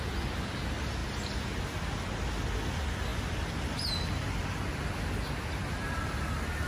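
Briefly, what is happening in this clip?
Steady outdoor background rumble and hiss.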